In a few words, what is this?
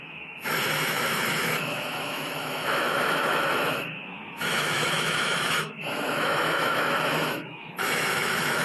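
puppy breathing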